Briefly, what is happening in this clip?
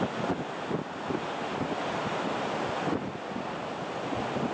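Boeing 737-200's Pratt & Whitney JT8D jet engines running during the landing rollout just after touchdown: a loud, steady rush of jet noise, with wind buffeting the microphone.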